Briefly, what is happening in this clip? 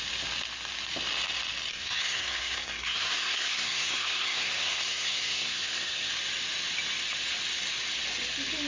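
Steak and a marinated halibut fillet sizzling as they fry in hot oiled pans.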